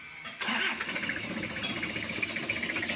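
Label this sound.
diesel engine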